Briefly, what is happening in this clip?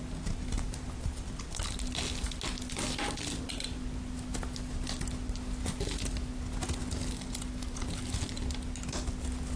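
A blade carving and cutting very dry, hard soap: irregular crunchy crackles and small clicks as the soap breaks away, thicker in a few spells. A faint steady hum runs underneath.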